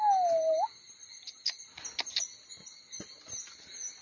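A single whistle-like call lasting under a second, sliding down in pitch and flicking up at the end, over a steady high drone of jungle insects. A few faint clicks follow.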